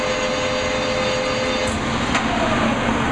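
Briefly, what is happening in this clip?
Metal lathe running with the carriage on power feed.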